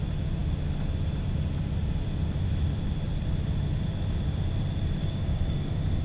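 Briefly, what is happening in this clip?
A steady, low mechanical rumble with a constant hum, unchanging throughout.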